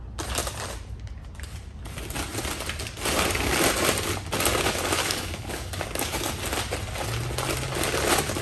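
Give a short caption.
A few light clicks and knocks as a camera is handled.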